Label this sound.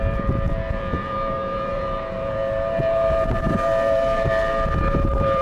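tornado siren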